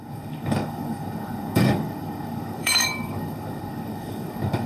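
Pieces of drained tofu being set into a glass bowl: a few soft knocks and thuds against the glass. About three seconds in comes one sharp glass clink that rings briefly, the loudest sound.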